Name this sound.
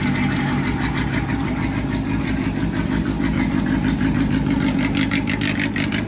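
motorcycle engine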